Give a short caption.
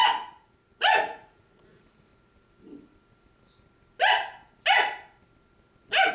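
Labradoodle puppy barking at her own reflection in a glass cabinet door.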